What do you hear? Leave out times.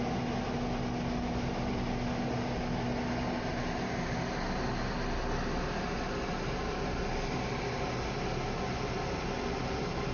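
Steady machine and fan noise from an automated TIG welding cell with cold-wire feed and a rotary table.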